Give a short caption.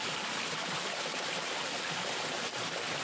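Steady rush of a small stream of water running and trickling over rocks, with a few faint clicks.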